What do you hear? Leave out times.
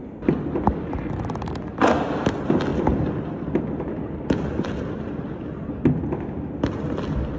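Many fireworks going off.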